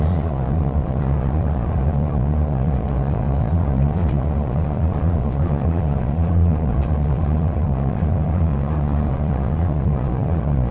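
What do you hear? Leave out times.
School bus running at highway speed, heard from inside the cabin: a steady low rumble of engine and road noise, with a faint steady whine above it.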